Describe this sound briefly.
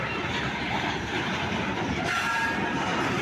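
Loaded coal-train hopper wagons rolling past close by: a steady rumble of steel wheels on the rails.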